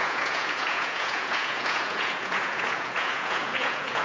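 Audience applauding: many hands clapping together in a steady, continuous round of applause.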